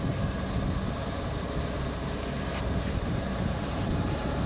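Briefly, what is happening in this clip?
Old John Deere combine harvester's engine running steadily.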